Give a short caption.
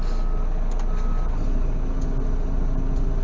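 Semi truck's diesel engine idling steadily, heard from inside the cab as a loud, low drone.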